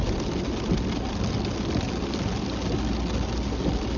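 Steady low rumble of a car's cabin noise, with a faint hiss over it.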